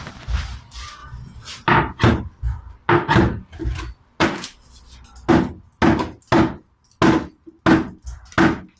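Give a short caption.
Hammer blows against termite-eaten wooden battens under a concrete ceiling, knocking the wood loose.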